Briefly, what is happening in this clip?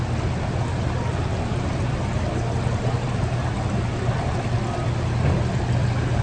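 Water pouring and splashing steadily into a live crab tank from a row of inflow spouts, with a steady low hum underneath.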